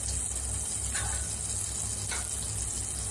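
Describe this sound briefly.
Butter sizzling as it melts and foams in a hot nonstick frying pan, a steady hiss with a few brief crackles, over a steady low hum.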